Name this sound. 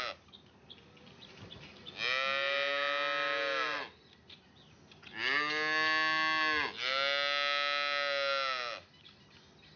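calf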